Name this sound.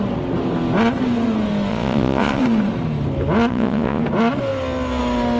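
motorcycle engine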